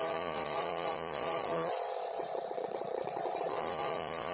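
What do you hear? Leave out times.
Chainsaw running hard as it cuts into a large tree trunk.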